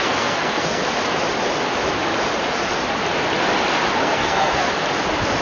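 Small sea waves washing over the shallows at the water's edge: a steady, even rushing of water.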